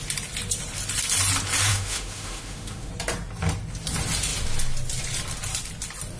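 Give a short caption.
Kitchen knife chopping fresh spinach leaves on a white cutting board: irregular knocks of the blade on the board mixed with the crisp cutting of the leaves.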